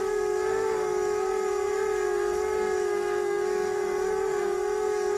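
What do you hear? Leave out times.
Brushless motors and propellers of a 250-size quadcopter hovering in GPS hold, heard through its onboard camera: a steady whine whose pitch wavers slightly as the motors hold position.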